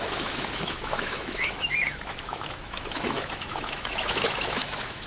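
Water trickling and sloshing faintly as an Indian rhinoceros wallows in a muddy pool, with scattered small splashes and a short high call about one and a half seconds in.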